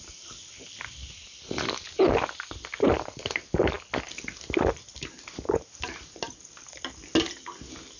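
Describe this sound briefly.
Gulping swallows of iced Pepsi Zero mango cola drunk from a plastic cup, close to the mic. Softer, uneven gulps and a faint fizzing hiss come first.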